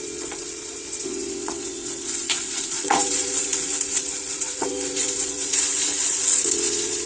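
Marinated okra sticks sizzling as they fry in oil in a kadai, stirred with a slotted wooden spatula that scrapes and taps the pan, with one sharp knock about two and a half seconds in.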